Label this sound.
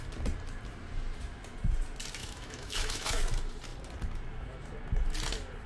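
card pack wrapper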